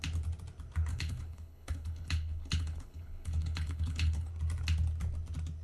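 Typing on a computer keyboard: irregular bursts of keystroke clicks, several a second with short pauses, over a low steady hum.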